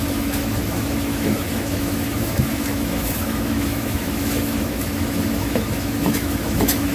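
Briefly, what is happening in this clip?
Kitchen knife tapping on a plastic cutting board in short irregular clicks as a raw white fish fillet is sliced thin for sashimi, over a steady machine hum.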